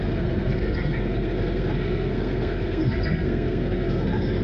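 Vehicle engine running steadily, with road noise, heard from inside the cabin while driving.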